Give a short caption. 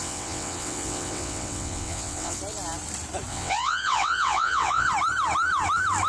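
Fire hoses spraying water with a steady hiss over a steadily running pump engine.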